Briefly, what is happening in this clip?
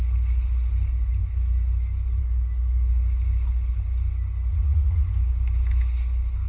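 Small fishing boat's engine running: a steady low rumble that holds through the whole stretch.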